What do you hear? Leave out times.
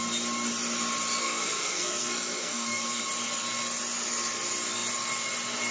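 Royal 606 commercial upright vacuum cleaner running on a rug: a steady rush of air with a high motor whine.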